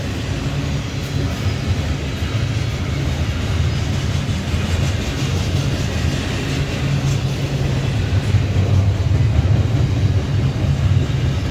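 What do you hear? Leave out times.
Double-stack intermodal freight train's loaded well cars rolling past: a steady low rumble of steel wheels on rail that swells and eases a little as the cars go by.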